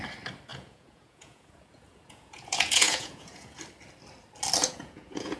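A person biting into and chewing a fried crab rangoon, with crisp crunches: a loud crunch about two and a half seconds in, another about four and a half seconds in, then a few smaller crunches.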